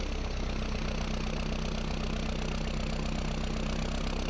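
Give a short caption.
Small DC motors of a homemade mini tractor running steadily under a low hum, with a high whine that slowly falls and rises in pitch.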